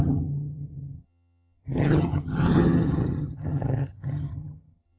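Tiger roaring twice: the first roar dies away about a second in, and a second, longer roar starts about two seconds in and trails off before the end.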